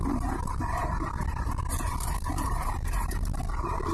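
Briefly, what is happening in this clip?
Steady road and tyre rumble with the engine running, heard from inside a moving car's cabin on rough, patched asphalt.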